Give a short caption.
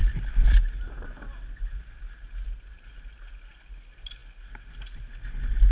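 Mountain bike riding fast down a rough dirt trail, heard from a camera on the bike or rider: bouts of low rumble with rattling clicks and knocks as it goes over bumps, and a steady high buzz throughout.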